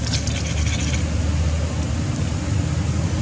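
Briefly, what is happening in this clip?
Steady low background rumble.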